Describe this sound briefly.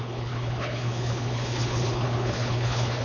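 Metal tools and parts clinking and rattling irregularly as they are handled on a steel workbench, over a steady loud low hum of shop machinery.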